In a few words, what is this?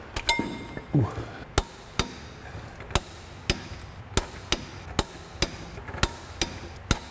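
hand tools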